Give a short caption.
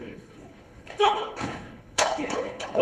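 Actors' raised voices on stage in a large hall.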